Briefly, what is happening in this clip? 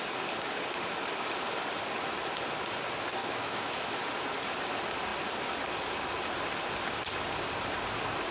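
Wood fire crackling with scattered sharp pops.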